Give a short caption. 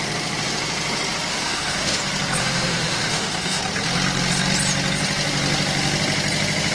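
Diesel engine of heavy earth-moving machinery running steadily.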